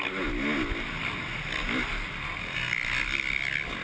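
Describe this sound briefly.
Motocross bike engine revving up and down as the rider accelerates and shifts around the track, heard from a camera on the bike, over a constant rushing noise.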